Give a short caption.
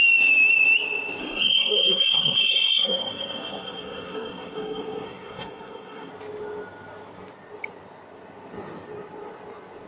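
Semi-automatic pipe bender bending a steel tube.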